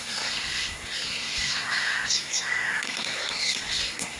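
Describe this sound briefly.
Wild birds calling in a busy chorus: many short chirps and quick calls that slide steeply downward, overlapping one another.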